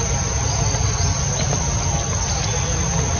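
Steady high-pitched insect drone, with a low rumble underneath.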